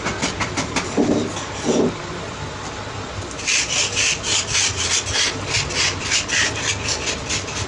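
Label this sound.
cement smearing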